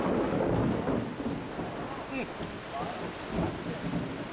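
Rain falling steadily with a low rumble of thunder, loudest in the first second and then easing back into the rain.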